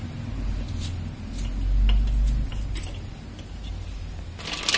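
Kitchen knife cutting a tomato by hand over a steel plate: scattered sharp clicks of the blade, with a denser, louder bout of clicking and scraping near the end.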